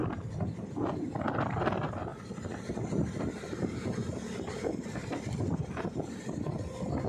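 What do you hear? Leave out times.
Wooden passenger boat under way on open water: its engine runs steadily beneath a continuous rushing noise.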